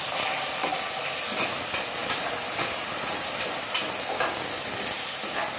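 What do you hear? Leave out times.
Sliced onions sizzling in hot oil and ghee in an aluminium pressure cooker as they are sautéed towards brown, with a steel ladle scraping and tapping against the pot while stirring.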